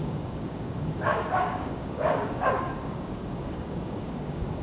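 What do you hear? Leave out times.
Siberian husky puppy barking.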